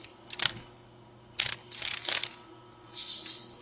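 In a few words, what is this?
leaves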